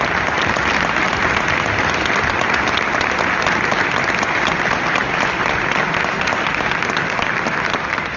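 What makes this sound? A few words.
applause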